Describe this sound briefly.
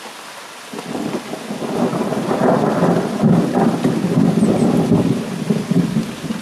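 Thunderstorm: a thunder rumble dies away over steady rain.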